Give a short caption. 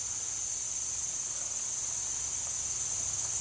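Steady, high-pitched chorus of singing insects such as crickets, with no breaks.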